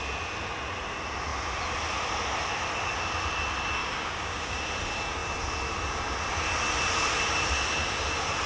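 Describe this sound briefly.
Boeing 787's Rolls-Royce Trent 1000 jet engines at taxi idle: a steady whine over a rushing hiss, growing gradually louder as the airliner taxis closer.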